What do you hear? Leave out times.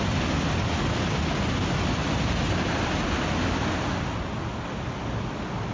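Water rushing steadily down a waterfall partly iced over in winter.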